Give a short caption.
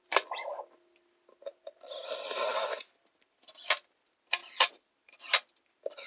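Cordless drill/driver driving screws into a plywood sheet.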